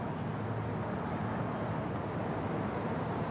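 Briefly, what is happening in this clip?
2015 GMC Sierra Denali pickup with its 6.2-litre V8 driving toward the camera on asphalt.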